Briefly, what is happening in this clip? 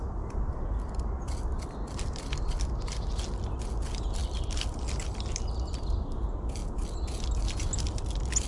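Small birds chirping and calling in short, scattered notes, with scattered clicks, over a steady low rumble that is the loudest sound throughout.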